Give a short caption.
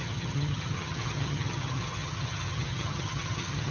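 Diesel engine of a brick-hauling tractor trolley idling steadily with a low throb.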